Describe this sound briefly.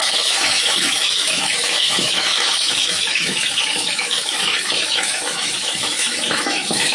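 Battered potato strips deep-frying in a pot of hot oil: a steady sizzle with light crackling.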